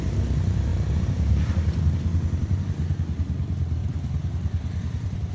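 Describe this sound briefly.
Stunt motorcycle's engine running at low revs, a steady low rumble.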